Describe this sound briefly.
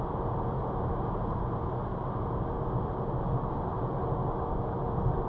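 Steady tyre and road noise with engine hum from a car cruising at motorway speed, heard from inside the cabin.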